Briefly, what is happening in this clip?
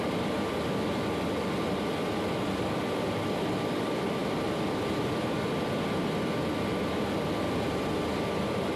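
Helicopter engine and rotor noise heard from inside the cabin in flight: a loud, steady noise with a constant whine running through it.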